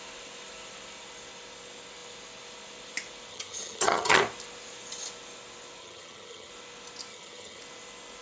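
A coil of 1.75 mm PLA filament being taken down and handled: a short cluster of plastic rustles and clicks about three to five seconds in, over a steady background hum with a faint constant tone.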